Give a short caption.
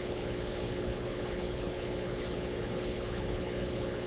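Aquarium pump running steadily: an even hum with a constant wash of water noise.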